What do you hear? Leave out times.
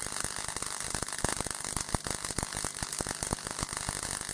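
Continuous dense crackling hiss of high-voltage sparking as a Leyden-jar capacitor bank, charged from a high-voltage source, discharges through a specially prepared 200-watt incandescent bulb.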